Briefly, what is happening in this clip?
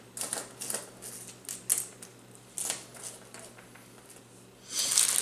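Plastic crankbait lures and their packaging being handled: scattered light clicks and taps.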